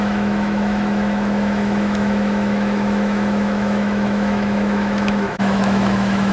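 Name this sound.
machine hum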